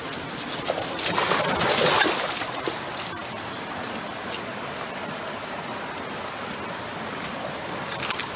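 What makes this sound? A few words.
stream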